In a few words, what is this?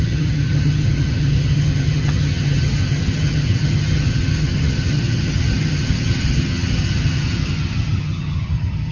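engine rumble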